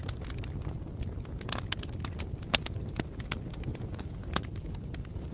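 Wood campfire crackling and popping: frequent irregular sharp snaps over a steady low rumble of the burning fire.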